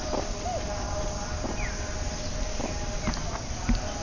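Outdoor forest ambience: a steady high hiss with a few short gliding chirps and scattered light clicks.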